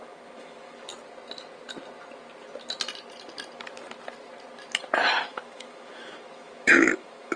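A woman burping twice, short and breathy, about four and a half and six and a half seconds in, after a few faint light clicks.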